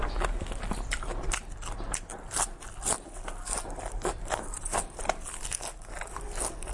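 Close-miked eating by hand: irregular crisp crunching and chewing as a mouthful of raw leafy greens and rice is bitten and chewed, with sharp crackles and mouth sounds.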